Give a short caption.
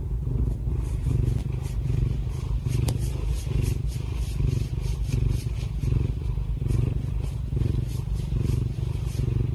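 Domestic tabby cat purring steadily, a faint low rumble that swells and eases in waves with its breathing, with soft rustling over it.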